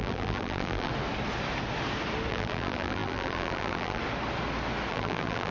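Steady city street noise, mostly passing road traffic, heard as an even roar without distinct events.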